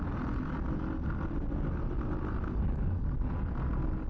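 Steady road noise from riding a two-wheeler through city traffic at about 50–60 km/h: wind on the microphone over running engines.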